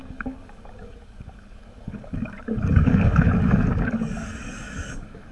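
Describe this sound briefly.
A scuba diver breathing through a regulator underwater.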